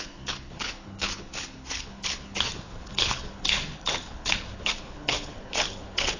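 Hand-twisted pepper mill grinding peppercorns: a quick run of rasping, ratchet-like crunches, about three a second, louder in the second half.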